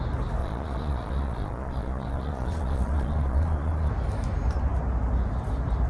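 Steady background hum and hiss, with faint light ticks and rustles of bonsai wire being wound by hand around a thin branch.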